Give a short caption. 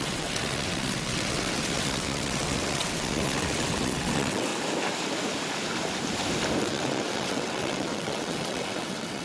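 A boat engine running steadily at an even pitch.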